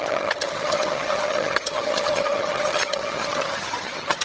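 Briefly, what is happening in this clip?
Electric tram running along narrow-gauge track.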